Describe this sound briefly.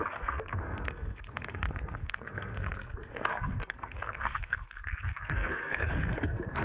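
Muffled water sloshing and gurgling picked up by a camera held underwater, with irregular low knocks and bumps.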